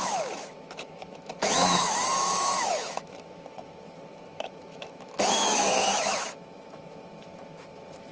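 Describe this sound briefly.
A 700-watt food processor grating vegetables.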